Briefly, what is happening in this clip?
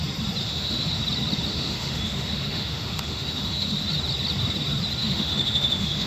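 Crickets chirping in repeated pulsed trills, over a steady low rumble.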